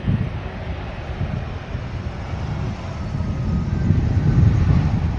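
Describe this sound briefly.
Jet engines of an Embraer E195-E2 airliner landing.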